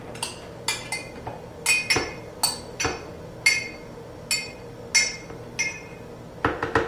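Metal spoon clinking against a glass measuring cup and the blender jar as soaked chia seed gel is scooped out and knocked off: a dozen or so separate ringing clinks about half a second apart, then a fast run of taps in the last second or so.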